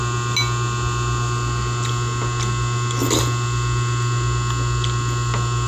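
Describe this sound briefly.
Metal spoon clinking against a glass bowl several times.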